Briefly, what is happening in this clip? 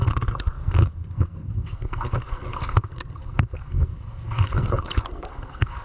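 Muffled underwater sound heard through a GoPro's waterproof housing: irregular low rumbling swells with many scattered sharp clicks and a faint hiss.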